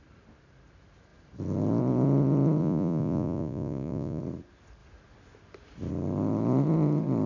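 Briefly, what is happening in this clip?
Tom cat growling hard.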